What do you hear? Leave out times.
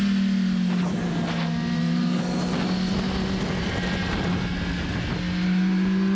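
Kawasaki sportbike engine under way at speed, its note rising and falling with throttle and gear changes, heard from on the bike with heavy wind rush over the microphone.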